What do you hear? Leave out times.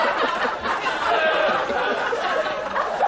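A person laughing and snickering.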